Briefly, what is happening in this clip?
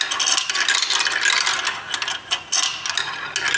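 Balls rolling and clattering down the ramps of a ball drop toy.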